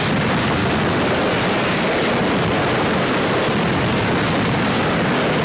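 Mascletà firecrackers going off in a rapid, unbroken barrage, the bangs so close together and loud that they merge into one continuous, overloaded din.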